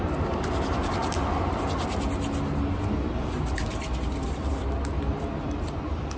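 Hands rubbing and kneading a small lump of soft modelling clay to work the air out of it: a soft, scratchy rubbing with scattered faint ticks, over a steady low rumble.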